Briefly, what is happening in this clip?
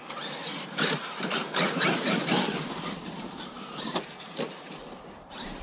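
Traxxas Maxx electric RC monster truck driving hard on dirt and dry leaves.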